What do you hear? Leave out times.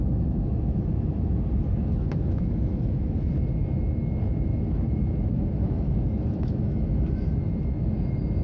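Passenger airliner cabin noise on the approach to landing: a steady roar of engines and rushing air heard from inside the cabin, with a thin, steady high whine running through it.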